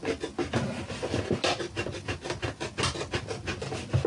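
Scissors cutting through a thin plastic milk bottle in small snips: a run of soft crunching clicks, with three sharper snaps.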